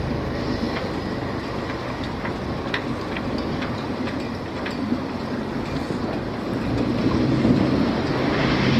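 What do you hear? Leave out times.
Small boat's motor running steadily under way, a continuous rumble mixed with water and wind noise.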